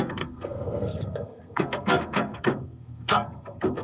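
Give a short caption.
Scattered metal clicks and knocks from the stabilizer pins and hardware being handled.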